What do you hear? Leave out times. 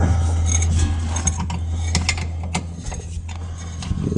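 Metal clicks and clinks of a wrench working the driveshaft-to-differential flange bolts as they are tightened, irregular and scattered, over a steady low hum.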